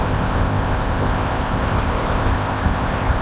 대한민국 서울특별시 서초구 반포본동 1107 - Banpo Jugong Apartment, Cricket, Street
Banpo Jugong Apartment, Cricket, Street
반포주공1단지, 저녁, 풀벌레, 자동차
8 September, 17:59